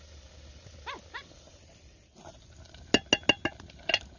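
Metal ladle clinking against the rim of a round aluminium cooking pot as the food is stirred, a quick run of about five clinks a little past halfway.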